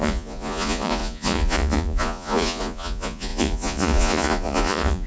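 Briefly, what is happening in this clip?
Utility knife cutting through packing tape on the top of a cardboard box: an irregular run of scratchy, crackling strokes, with a few dull knocks on the cardboard.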